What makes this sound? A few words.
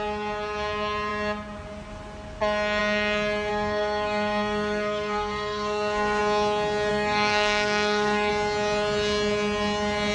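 ship horn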